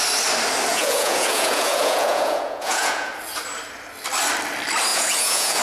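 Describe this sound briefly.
RC short-course truck with a 9T, 4350 kV brushless motor on a 2S LiPo driving hard on concrete.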